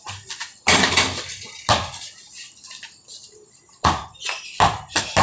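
Basketball bouncing on a concrete court: two sharp bounces about one and two seconds in, then a short run of quicker dribbles in the last second and a half.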